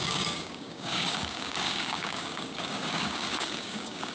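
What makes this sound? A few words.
spatula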